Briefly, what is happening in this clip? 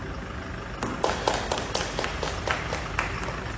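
Toyota Innova Crysta 2.4's four-cylinder turbo-diesel engine idling steadily.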